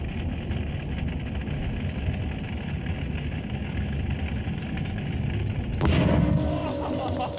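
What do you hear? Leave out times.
Liquid nitrogen hitting warm water in a metal drum, with a loud rush of boiling and hissing that settles into a steady hiss.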